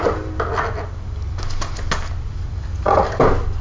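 Scattered clicks and knocks of hands handling wire connectors and a loudspeaker inside a plastic proton-pack shell, the loudest near the end, over a low steady hum.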